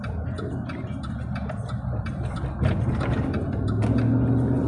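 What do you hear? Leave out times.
Car cabin sound while driving.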